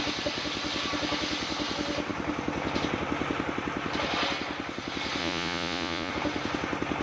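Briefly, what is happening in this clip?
Single-cylinder diesel engine running steadily and driving a circular saw that rips mahogany boards, the cutting noise rising and falling over the engine's rapid, even beat.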